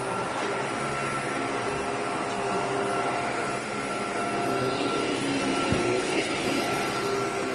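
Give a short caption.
Upright vacuum cleaner running: a steady motor drone with a constant high whine.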